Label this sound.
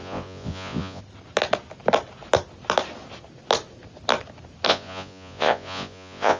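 pop-it toy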